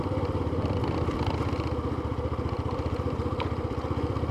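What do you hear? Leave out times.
Yamaha FZ25 motorcycle's single-cylinder engine running steadily while riding.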